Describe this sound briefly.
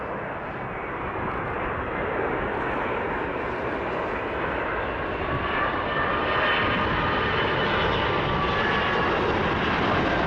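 Boeing 787-8 jet airliner on landing approach passing overhead.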